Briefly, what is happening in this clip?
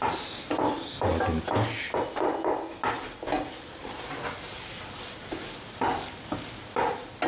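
Spatula stirring, scraping and knocking against a non-stick pan while sautéing a thick coconut and tomato masala, in irregular runs of strokes with pauses between, over a steady low sizzle.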